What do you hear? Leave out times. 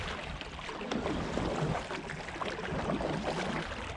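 Kayak paddle strokes: a double-bladed paddle dipping on alternate sides, splashing and swishing through the water in a steady run of strokes.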